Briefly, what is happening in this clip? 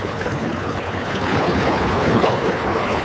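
Sea surf.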